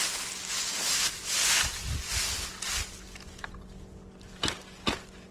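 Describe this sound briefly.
Stihl MS171 two-stroke chainsaw being pull-started: a string of short, separate yanks on the starter cord.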